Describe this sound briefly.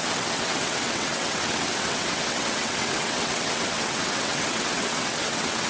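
Waterfall cascading over dark rock and splashing into its pool, a loud, steady rush of water.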